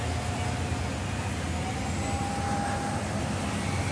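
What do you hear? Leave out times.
Passenger boat's engine running steadily at cruising speed, heard as a loud, even drone inside the enclosed cabin.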